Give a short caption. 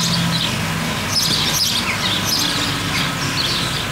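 Outdoor ambience of small birds chirping over a low steady hum.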